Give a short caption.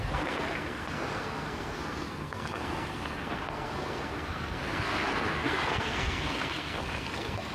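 Calm Black Sea surf.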